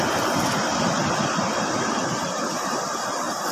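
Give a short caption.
Steady rushing noise of wind buffeting the microphone, with surf in the background.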